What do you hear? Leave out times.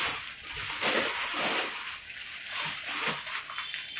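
Plastic garment packets crinkling and rustling as they are handled.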